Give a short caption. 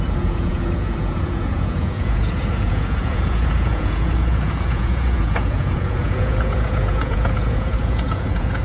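Diesel engine of heavy earthmoving machinery running steadily, a continuous low engine sound with no sharp events.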